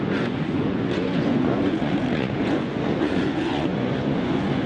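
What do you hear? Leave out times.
Motocross dirt bikes racing around a supercross track, their engines revving up and backing off continuously as the riders throttle through corners and jumps. More than one bike is heard at once.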